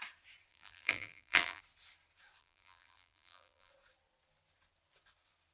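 Paper towel rubbing over a metal meat grinder auger as it is wiped by hand: a run of short, scratchy papery swishes, the loudest about one and a half seconds in. The rubbing fades out after about four seconds.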